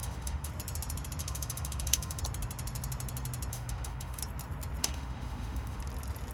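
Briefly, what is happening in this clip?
Bicycle chain running over an 11-speed 11–46t cassette through a 10-speed Shimano ZEE rear derailleur, with a steady fine ticking and a few sharper clicks as it shifts across the cogs. A low rumble runs underneath.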